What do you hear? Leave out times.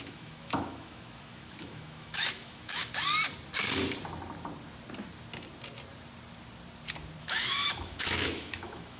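Cordless drill running in short bursts as it drives the screws that hold a spring unit onto a pneumatic vane actuator, in several separate groups of quick trigger pulls with pauses between them.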